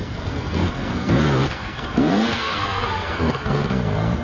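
Enduro motorcycle engine revved hard in repeated bursts, its pitch sweeping up and falling back several times.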